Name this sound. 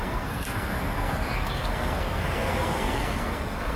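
bird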